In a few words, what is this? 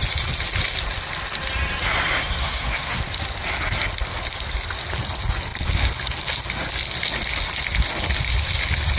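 piglet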